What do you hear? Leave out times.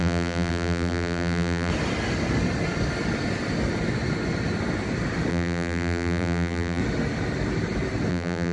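Intercity train with a DB class 101 electric locomotive moving out.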